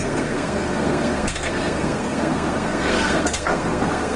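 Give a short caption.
A glassblower's metal blowpipe and tools clinking against the bench and glass, a few sharp clicks with a light ring over steady background noise.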